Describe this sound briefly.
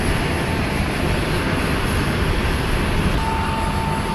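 Turbofan engines of a large military jet transport running on the ground: a steady rumble and hiss.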